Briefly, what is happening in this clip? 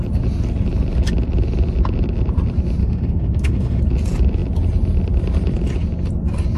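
Chewing and the crinkle of a paper burger wrapper being handled, small scattered clicks and rustles over a steady low hum inside a truck cab.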